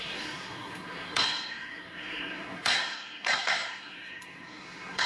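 A glass dish knocking against a ceramic plate as a set jelly pudding is unmoulded: about five sharp clinks, two of them close together about halfway through.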